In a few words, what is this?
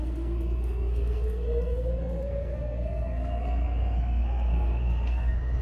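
train inverter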